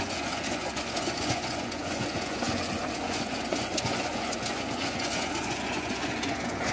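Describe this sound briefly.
Farmtrac 6045 45 hp diesel tractor engine running steadily under load, driving a rear rotary tiller that churns and crumbles the soil with a continuous gritty rumble.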